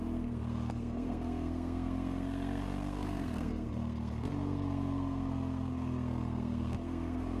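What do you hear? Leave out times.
Honda Africa Twin CRF1100L's 1084 cc 270° parallel-twin running through its stock exhaust while riding. The engine note climbs and falls continuously.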